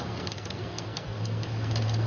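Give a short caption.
G-scale model freight train rolling past on steel wheels: a steady low rumble with rapid clicking of the wheels over the rail joints.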